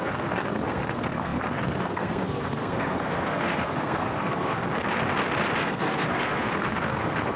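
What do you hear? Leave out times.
Wind blowing on the microphone over the steady wash of ocean surf breaking on the beach.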